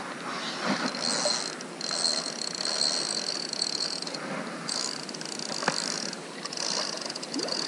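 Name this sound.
fishing reel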